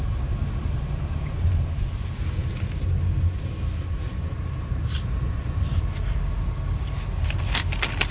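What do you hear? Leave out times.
Steady low rumble of a van driving on the road, heard from inside the cabin.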